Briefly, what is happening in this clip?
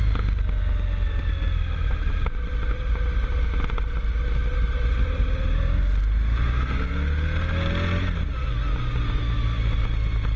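Motorcycle engine pulling up a mountain road.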